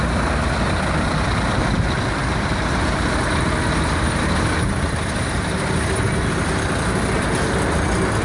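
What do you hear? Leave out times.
Volvo tipper lorry's diesel engine running steadily.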